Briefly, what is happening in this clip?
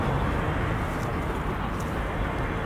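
City street traffic heard from a bicycle in a binaural recording: car engines rumbling and tyres on the road, with a steady urban hum.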